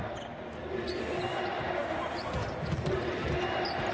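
Live court sound of an NBA basketball game in an arena: a basketball bouncing on the hardwood floor over steady arena background noise.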